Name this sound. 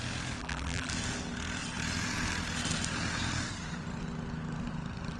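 engine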